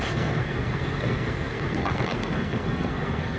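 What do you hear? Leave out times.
Steady low hum inside the cab of a 1999 Ford E450 with its 7.3L Powerstroke turbo diesel idling and the air conditioning blowing.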